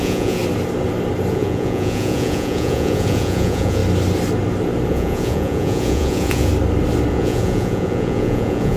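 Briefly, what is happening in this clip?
Industrial sewing machine's motor running steadily without stitching, a constant low hum.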